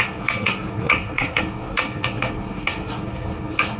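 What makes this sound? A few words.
parrot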